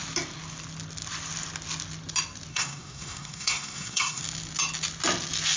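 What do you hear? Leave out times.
Fresh curry leaves dropped into a hot, dry kadai and stirred with a metal spatula for dry roasting.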